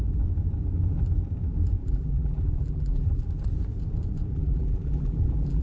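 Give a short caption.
Car driving over snow-covered streets, heard from inside the cabin: a steady low rumble of engine and tyre noise, with a few faint ticks.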